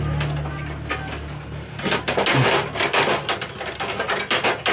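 Irregular metallic clicks, knocks and rattles of thin sheet-steel stove parts as a gas stove's burner bracket is pushed and worked into its frame, a busy run of them starting about two seconds in. A low steady hum sits under the first two seconds.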